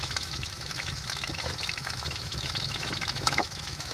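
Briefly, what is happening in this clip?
Beef tenderloin frying in a hot pan, sizzling steadily.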